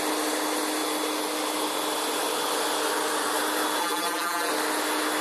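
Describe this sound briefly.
Micro-hydro turbine running: water jets spraying onto the runner of an old Fisher & Paykel Smart Drive washing-machine motor used as a generator.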